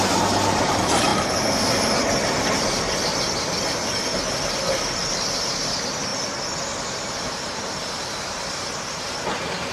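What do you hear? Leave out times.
Vintage electric streetcar rolling past on its track, growing louder as it approaches and fading as it moves away. Sharp clicks of the wheels over rail joints come as it passes close, and a faint high wheel squeal follows as it heads off around the curve.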